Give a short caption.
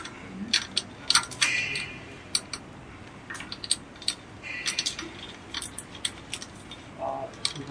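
A small plastic zip tie being threaded and pulled tight around a bike rack tube and cable: scattered light clicks and a couple of short ratcheting zips as the tie is cinched.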